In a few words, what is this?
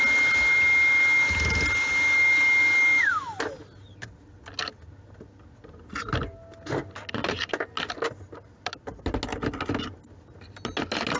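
shop vacuum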